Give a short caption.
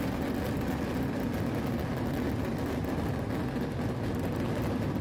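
Massed fireworks going off as a dense, continuous barrage, the bursts so rapid they merge into one steady wall of crackling noise.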